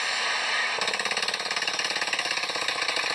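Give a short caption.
HFW water well drilling rig air-drilling, with a loud continuous hammering rattle and the hiss of compressed air blowing dust and rock cuttings out of the borehole.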